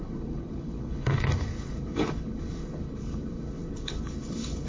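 Plastic paint bottles being handled on a desk: two knocks about a second in, then another, as a bottle is put down, followed by light plastic clicks and rubbing. A steady low hum runs underneath.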